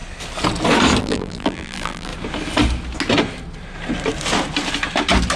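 Handling noise from a round black plastic appliance housing being gripped and worked at against the steel floor of a dumpster: a scraping rustle about half a second in, then irregular sharp plastic clicks and knocks, with dull thuds near the middle and near the end.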